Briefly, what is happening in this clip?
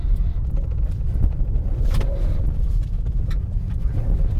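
Ford F-150 Lightning electric pickup driving: a loud, steady low rumble of tyre and wind noise, with no engine note, broken by occasional sharp knocks.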